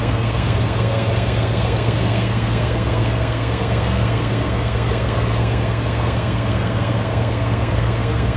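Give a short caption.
Steady low hum and hiss inside a Hankyu train car, even in level and without wheel clatter. The train is standing at the station with its air conditioning and electrical equipment running.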